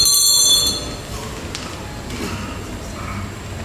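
Small Tibetan ritual hand bell ringing with high, steady tones that die away about a second in, leaving the low murmur of a hall.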